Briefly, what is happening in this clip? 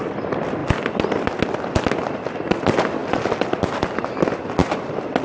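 A consumer firework from a '4 Seasons' set firing from the ground close by: a steady crackle of sparks cut by many sharp bangs, with more fireworks going off in the distance all around.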